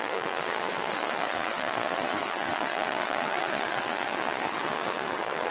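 Shallow, rocky river rushing over and around stones: a steady flowing-water noise.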